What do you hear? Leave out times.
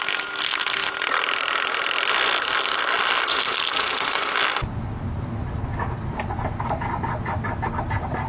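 A utensil stirring thick pancake batter in a plastic bowl, scraping and clicking against the sides in uneven strokes.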